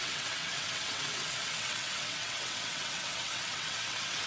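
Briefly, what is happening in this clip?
Steady hissing roar of a wok of oil frying over its burner.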